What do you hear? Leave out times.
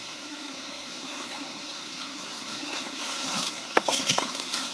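Small forest stream trickling steadily over rocks.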